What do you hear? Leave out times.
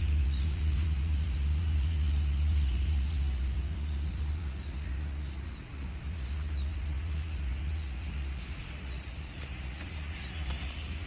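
Outdoor street ambience: a steady low rumble of road traffic with faint bird chirps.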